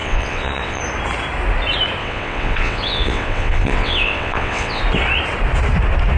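Footsteps crunching along a gravel and dirt trail, roughly one to two steps a second, while small birds give short falling chirps every second or so over a steady outdoor hiss. A low rumble on the microphone builds near the end.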